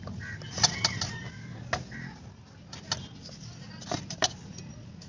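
Scattered sharp clicks and taps of a knife cutting a tomato by hand and wedges set into a steel plate, with a few short clucks of chickens in the first half.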